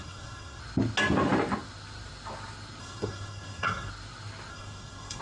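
Kitchen cookware being handled at a gas stove: a handful of separate clicks and clinks, the loudest a sharp click with a short clatter about half a second in, then a few lighter ones.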